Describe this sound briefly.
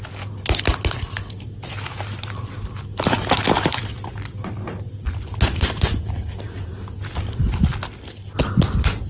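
Foil wrapper of a toy lollipop egg being picked at, crinkled and torn off by hand.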